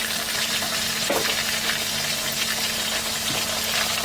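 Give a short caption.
Chicken pieces deep-frying in a pan of hot oil.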